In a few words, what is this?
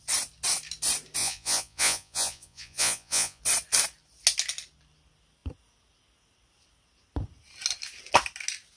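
paint spray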